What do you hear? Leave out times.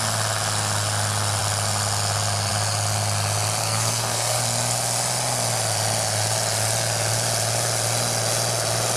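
Modified John Deere pulling tractor's diesel engine running hard under full load as it drags a weight-transfer sled: a loud, steady drone.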